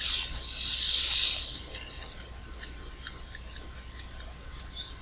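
Stylus tip tapping and scratching on a tablet screen during handwriting: a run of light, irregular clicks, with a soft hiss about half a second in.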